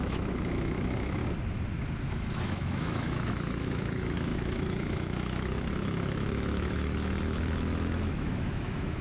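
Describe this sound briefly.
Onboard sound of a racing go-kart's engine running hard around a track, its pitch rising and falling with the revs through the corners and straights.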